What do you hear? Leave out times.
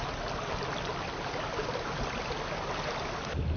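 Shallow river running over stones, a steady rush of water.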